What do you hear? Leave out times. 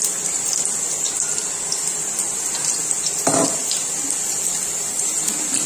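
Sponge gourd fritters in gram-flour batter deep-frying in hot oil: a steady sizzle with continual small crackles, freshly dropped into oil that is being kept hot.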